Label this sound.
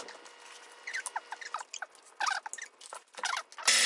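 hair dryer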